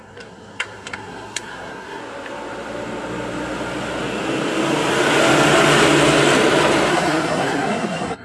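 A road vehicle going by, its noise swelling to loud about five and a half to six and a half seconds in, then cut off suddenly near the end. A few light metal clicks early on from a T-handle 8 mm wrench working the CVT cover bolts.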